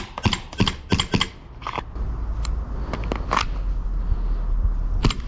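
Propane-powered gas blowback airsoft pistol, an M17 replica, firing a quick string of about seven sharp shots, about three a second, each with the snap of the slide cycling. Then a pause with a couple of faint clicks, and two more shots near the end.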